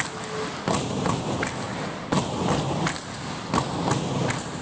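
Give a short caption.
Tinikling poles knocked on a wooden gym floor and clapped together in a steady repeating rhythm.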